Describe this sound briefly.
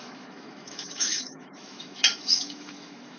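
Clinks and knocks of a hand-held metal lemon squeezer working over a plastic strainer on a steel bowl.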